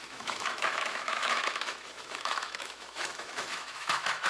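Crinkly plastic snack bag being shaken and tipped as crunchy cornmeal bacon-cheddar fries pour out and rattle into a paper bowl: irregular crackling with sharp clicks throughout.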